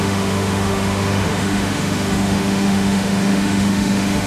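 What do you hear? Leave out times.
Yamaha 175 hp four-stroke outboard motor running steadily with the boat under way at speed: an even drone over the rush of the churning wake.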